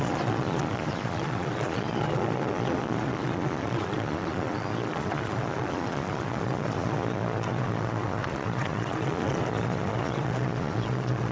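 A steady low hum over an even outdoor background hiss, with a few faint scattered ticks.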